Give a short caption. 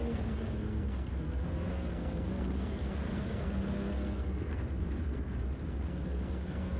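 Off-road race buggy's engine running hard at speed, heard from an onboard camera, with a heavy low rumble and steady engine tones.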